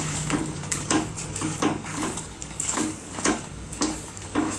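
A spatula stirring thick semiya kesari (vermicelli cooked down in sugar syrup and ghee) around a nonstick kadai: a run of short scraping strokes, about two or three a second, over a steady low hum.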